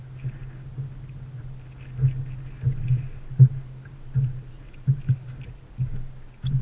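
Water slapping against a boat hull in irregular low thumps and knocks, over a steady low hum.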